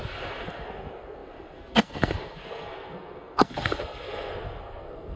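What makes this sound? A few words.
gunshot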